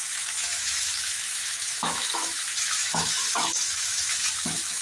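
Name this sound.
spoon on pot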